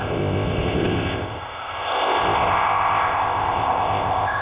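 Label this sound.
crossing bell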